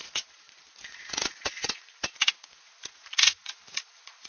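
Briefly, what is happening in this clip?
Scattered light clicks and metallic clinks of small objects being handled, irregular.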